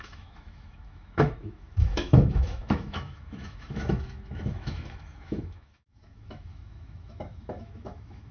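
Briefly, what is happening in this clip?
Irregular knocks and clunks of a BMW E46 strut assembly being manoeuvred up into its strut tower and lined up with the mounting holes, metal bumping against the car body.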